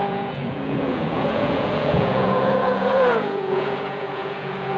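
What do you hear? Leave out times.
V8 race cars passing at speed, engines at high revs.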